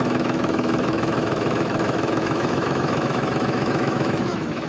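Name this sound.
tractor engine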